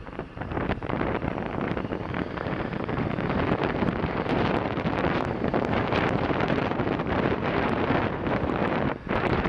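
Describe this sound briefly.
Wind buffeting the camera microphone, uneven with short dips, over a large adventure motorcycle's engine running as it rides a dirt trail.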